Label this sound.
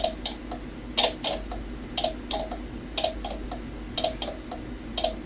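relay clock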